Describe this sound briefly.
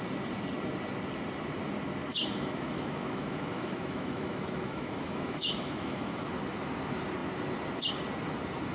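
A bird calling: short, sharp chirps that sweep downward.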